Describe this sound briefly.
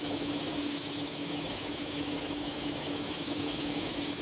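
Iwata WS-400 Hakone spray gun hissing steadily as it sprays clear coat, with a steady hum underneath.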